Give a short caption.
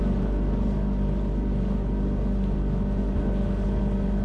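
Outboard motor of a small inflatable boat running at a steady, unchanging speed, with water rushing along the hull.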